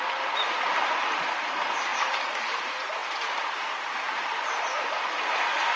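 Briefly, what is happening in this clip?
Steady rush of a shallow river flowing past, with scattered splashes and sloshes from African elephants wading and drinking in the water.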